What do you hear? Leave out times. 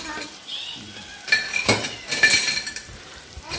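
A metal enamel cup pressed and rubbed over a roti on a hot cast-iron tawa, scraping in several strokes.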